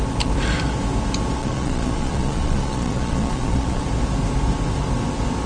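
Steady low hum and hiss of background machine and room noise, with a faint steady high tone and two faint clicks about half a second and a second in.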